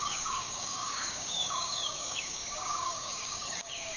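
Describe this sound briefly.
Many forest birds calling over one another in short, swooping notes, over a steady high insect drone.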